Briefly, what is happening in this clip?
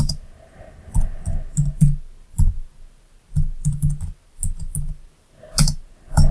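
Computer keyboard typing: faint, irregular keystrokes as a command is typed.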